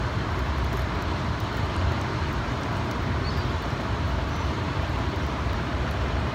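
Steady low rumbling, rushing outdoor noise of wind and moving water below a dam, with a couple of faint high bird chirps in the middle.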